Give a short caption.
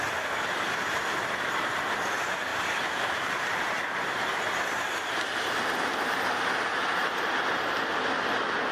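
A high-speed train passing at speed over a viaduct: a steady rushing roar of wheels and air with no distinct tones.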